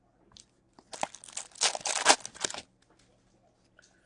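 Foil wrapper of a hockey card pack being torn open and crinkled. It is a crackly tearing sound lasting about a second and a half, beginning about a second in.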